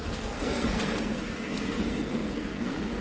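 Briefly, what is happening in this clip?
Trek Rail 7 electric mountain bike riding down a dirt trail: wind rushing over a chest-mounted action camera's microphone and tyres rumbling over the ground, with the bike clattering at intervals over bumps.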